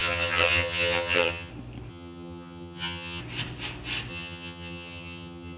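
About a second and a half of light clattering and rustling, as of plastic cups and trays being handled, then a faint steady low hum with a few soft clicks.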